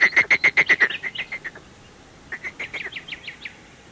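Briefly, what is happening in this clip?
Animal calls in repeated bouts.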